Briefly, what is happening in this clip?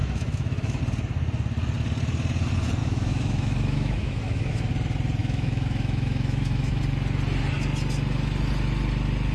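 Motor vehicle engine running steadily while driving along a road, with wind and road noise, heard from on board.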